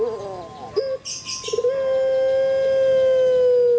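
Puter pelung, a domestic ringneck dove, cooing: a few short bending notes, then one long held coo that slowly falls and drops at the end. A brief high, hissy sound comes between them, about a second in.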